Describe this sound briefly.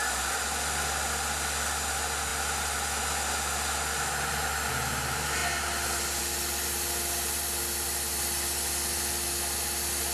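Tormach PCNC 1100 CNC mill's spindle running at about 5,100 RPM while a 4-flute carbide roughing end mill cuts a full-width slot in 6061 aluminum at 30 inches a minute. A steady cutting tone rises over the spindle hum during two stretches of the cut, one in each half.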